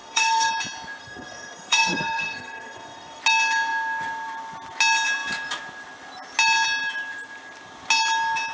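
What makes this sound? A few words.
crossing bell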